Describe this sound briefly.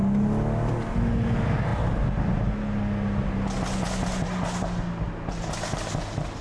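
Car engine and exhaust heard from inside the cabin while driving, loud.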